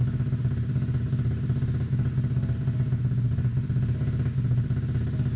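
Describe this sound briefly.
Tuned 180cc Yamaha MX King single-cylinder four-stroke running on a chassis dyno, holding a steady note.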